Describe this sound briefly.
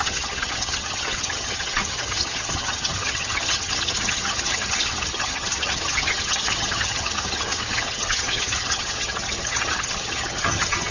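Battered sweet potato strips deep-frying in oil: a steady, dense crackle and sizzle with a louder pop now and then.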